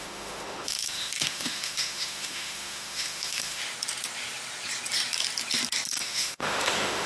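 Irregular small clicks and scrapes of a Dyson vacuum's plastic filter frame being handled and picked clean with rubber-gloved hands. The sharpest clicks come about half a second in and again near the end.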